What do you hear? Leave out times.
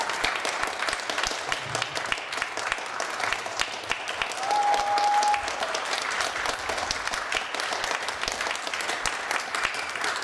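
Audience applauding: a dense, steady clatter of many hands clapping.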